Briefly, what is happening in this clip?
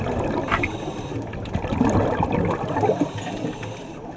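Muffled underwater sound picked up through an action camera's housing: a scuba diver's regulator breathing.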